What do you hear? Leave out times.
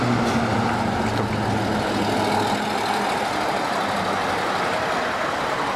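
An Isuzu K-CLM470 route bus drives past close by, its diesel engine running under load with a pitch that rises as it goes by, over the hum of road traffic.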